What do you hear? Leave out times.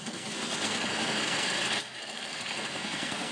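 1964 Volkswagen Beetle's air-cooled flat-four engine revved hard from a low run.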